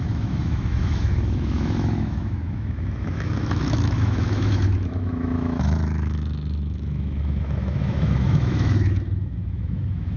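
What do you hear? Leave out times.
A procession of cruiser and touring motorcycles riding past one after another, the deep engine rumble swelling and fading as each bike or small group passes.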